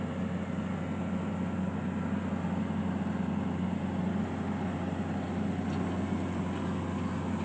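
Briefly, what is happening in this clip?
Kubota AeroStar rice combine harvester's diesel engine running at a steady speed while its unloading auger empties grain into a trailer: a loud, even drone that holds the same pitch throughout.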